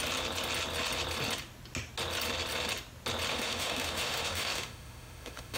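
Juki sewing machine stitching through vinyl in three short runs with brief stops between them, then falling quiet near the end.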